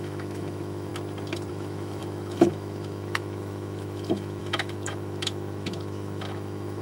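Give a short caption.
Scattered sharp clicks and taps.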